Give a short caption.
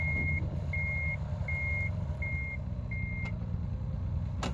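Bombardier snowmobile engine running at low revs, with a warning beeper sounding over it, typical of the snowmobile in reverse. The beeper gives one long beep.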